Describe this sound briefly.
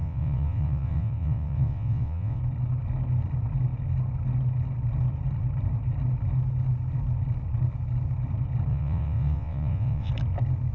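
Wind buffeting a GoPro's microphone on a moving road bicycle: a steady, loud low rumble.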